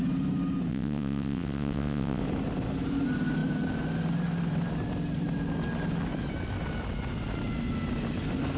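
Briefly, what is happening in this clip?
Dirt-track sportsman modified race car's V8 engine running hard at racing speed, recorded from inside the cockpit.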